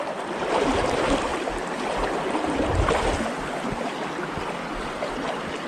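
Stream current running steadily, a little louder about half a second in and again around two and a half seconds in.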